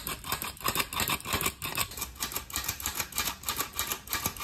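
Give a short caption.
Metal squeeze-handle flour sifter being worked in quick strokes: a fast run of sharp clicks from the handle and agitator.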